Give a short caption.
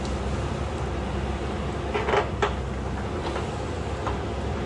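JCB backhoe loader's diesel engine running steadily under hydraulic load while the backhoe digs.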